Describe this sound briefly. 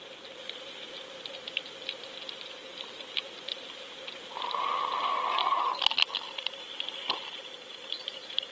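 Underwater sound picked up through a GoFish action camera's waterproof housing.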